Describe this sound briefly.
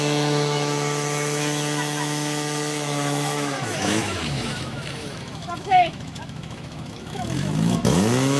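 Portable fire pump engine held at high revs, a steady high-pitched note, while it feeds water to the two attack lines spraying at the targets.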